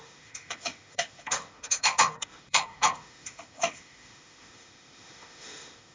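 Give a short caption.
Irregular sharp clicks and short scratchy strokes from marking out an ash bowl on a stopped lathe: a pencil drawn along the tool rest across the rim while the bowl is stepped round on the lathe's 24-position indexing plate.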